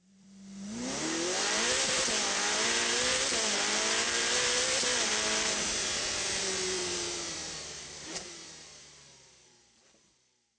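A car engine accelerating hard through the gears. Its pitch climbs and drops back at each shift, about two, three and five seconds in, then falls away and fades out.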